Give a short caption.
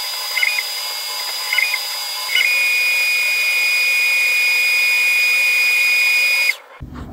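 Voxelab Proxima resin 3D printer starting its print.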